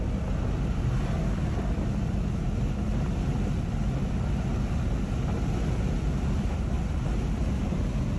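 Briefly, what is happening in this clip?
Car driving at highway speed: a loud, steady rumble of road and wind noise.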